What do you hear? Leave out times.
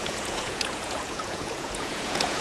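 Small mountain stream rushing over rocks and little cascades: a steady hiss of running water.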